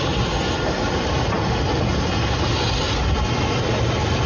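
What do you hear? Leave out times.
LMS Stanier Mogul 13268 steam locomotive running slowly past tender-first. A low rumble of wheels on rail grows louder as it draws near.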